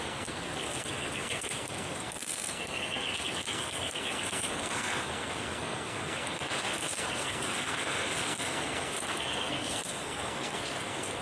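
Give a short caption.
Leaves and branches of a thorny tree rustling, with sharp cracks now and then, as thin twigs are broken off and pulled away by hand. Short rapid ticking trills recur several times in the background.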